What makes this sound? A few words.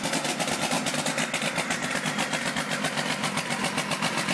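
diesel engine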